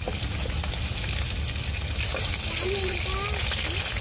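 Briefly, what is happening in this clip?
Marinated chicken pieces frying in hot oil: a steady sizzle with a few light clicks.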